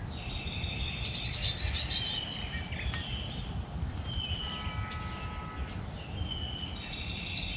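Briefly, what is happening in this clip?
Several wild birds singing and calling, with many short high chirps.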